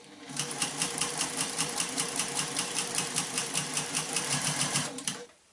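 Domestic electric sewing machine with a walking foot stitching through layered fabric: a rapid, even clatter of needle strokes over a steady motor hum. It builds up just after the start and stops about five seconds in.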